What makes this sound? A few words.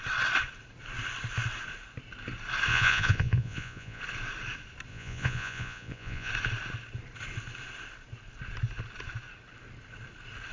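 skis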